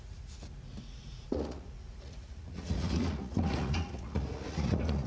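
Heavy steel truck steering knuckle being shifted and turned over on a wooden workbench: a sharp click about one and a half seconds in, then scraping and knocks in the second half.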